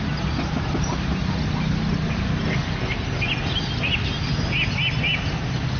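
A small bird chirping, a run of short high chirps in the second half, the last few in quick succession, over a steady low motor hum.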